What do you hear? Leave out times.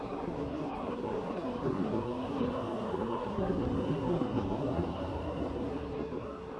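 Motorcycle engine running under way with rushing wind and road noise.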